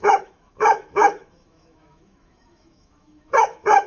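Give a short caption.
Tibetan mastiff barking aggressively in rapid runs of deep barks: a short burst of three, a long run of about eleven.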